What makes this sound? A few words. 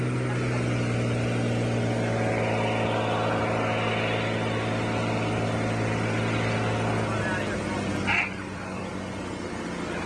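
floatplane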